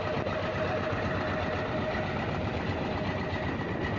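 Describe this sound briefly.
Outrigger fishing boat's engine running steadily.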